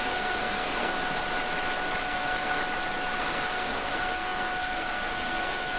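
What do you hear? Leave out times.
Recorded waterfall: a steady, even rush of falling water. Two steady pure tones, one higher and one lower, are held unchanged over it as a 'DNA repair' healing frequency.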